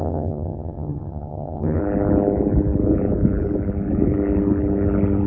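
White Knight Two carrier aircraft's four turbofan engines running on the ground, a steady drone of several even tones over a low rumble. About two seconds in it changes abruptly to a rougher, noisier engine sound.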